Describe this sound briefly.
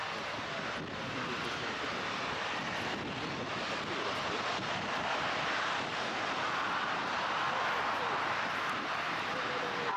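Jet engines of several BAE Hawk trainers running on the runway ahead of takeoff, a steady even rush of noise. Faint public-address commentary comes in now and then.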